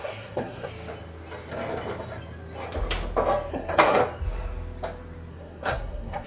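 Sheet-metal cowl of a CNC router being handled and fitted onto the machine's X axis: light scraping and rustling, then several sharp metal knocks about a second apart in the second half.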